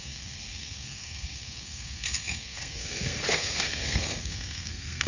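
A steady high-pitched hiss that cuts off about four and a half seconds in. Under it are soft rustles and light scrapes from dry leaf litter and from mushrooms being handled and trimmed with a knife.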